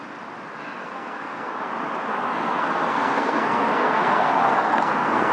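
A car approaching along the road and passing close by, its tyre and engine noise growing steadily louder as it nears, then cutting off suddenly.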